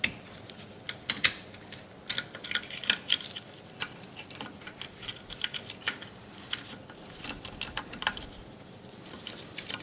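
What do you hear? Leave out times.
Scattered light metallic clicks and clinks at irregular intervals from small engine parts being handled: the cam, its shaft and the timing chain being worked loose in a Subaru EX30 overhead-cam head.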